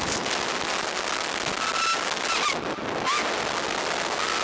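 Loud rushing wind buffeting the microphone of a camera mounted on a reverse bungy capsule as it is flung through the air at speed, with a few short high cries from the riders.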